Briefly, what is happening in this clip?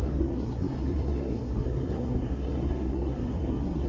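Jet airliner cabin noise heard from a window seat on approach: a loud, steady rumble of engines and airflow, heaviest in the low end, with faint thin whine tones above it.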